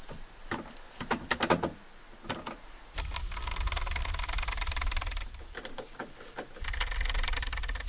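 Screwdriver with a long chrome extension driving T25 Torx screws into the tailgate's inner plastic trim: a few knocks as the tool is placed, then two spells of steady rapid ticking, one about two seconds long from about two and a half seconds in and another near the end, cutting off suddenly.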